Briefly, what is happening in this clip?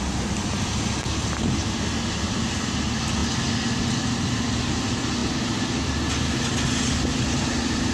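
Diesel commuter train pulling away from a station platform: a steady low rumble with faint wheel-on-rail clicks as it draws off.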